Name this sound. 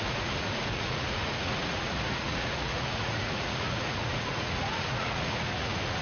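ambient noise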